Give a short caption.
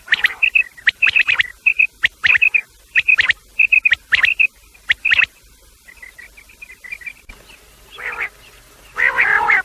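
Quails calling.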